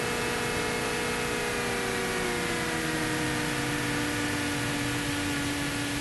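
Cessna 172's engine heard faintly through the cockpit intercom feed as a steady hum with a whine above it. About two seconds in, the pitch slides down and settles lower as power comes off for the landing.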